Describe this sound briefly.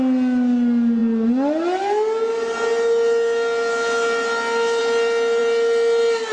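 ACA P-15 rotating outdoor warning siren sounding the Attack signal.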